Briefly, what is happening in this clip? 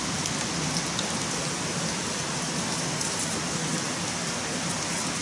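Steady rain-like hiss with scattered faint clicks.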